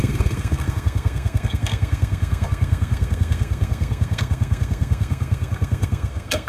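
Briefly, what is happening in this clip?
Motorcycle engines. One engine runs and grows louder to a peak.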